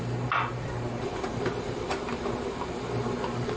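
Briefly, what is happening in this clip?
Light handling of a plastic food tub and plastic spoon on a counter.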